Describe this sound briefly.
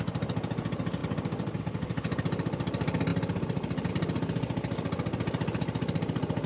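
Outrigger boat (bangka) engine running steadily under way, a fast, even chugging.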